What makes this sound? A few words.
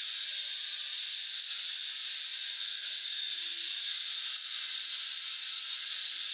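hiss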